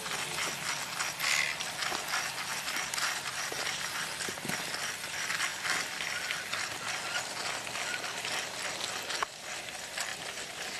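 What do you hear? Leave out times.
G scale model rack-and-pinion steam locomotive running past close by, with a rapid ratchet-like clatter of its gearing and pinion meshing with the toothed rack rail.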